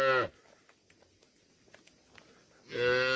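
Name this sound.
low call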